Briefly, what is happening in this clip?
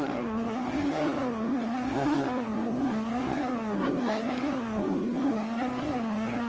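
Four-cylinder car engine with its carburettor removed, running on ether sprayed straight into the bare intake manifold.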